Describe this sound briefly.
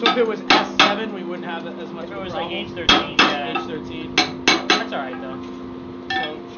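Hand hammer striking a steel hammer-eye drift to drive it through a red-hot 1045 steel billet.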